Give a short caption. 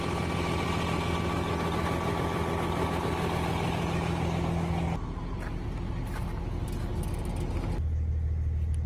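Truck engine idling steadily after being started, its low hum shifting abruptly a couple of times, with a few sharp clicks over it.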